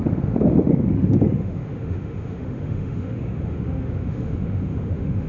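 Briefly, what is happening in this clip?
Car driving slowly through town traffic, heard from inside the cabin.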